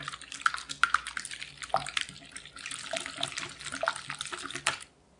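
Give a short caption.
A wire whisk beating whole eggs and granulated sugar in a glass bowl.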